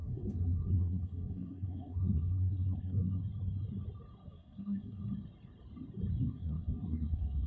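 Wind and road noise in a moving car: a low rumble on the microphone that swells and fades unevenly.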